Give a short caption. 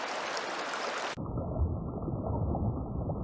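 Swift river current rushing in a steady wash of water noise.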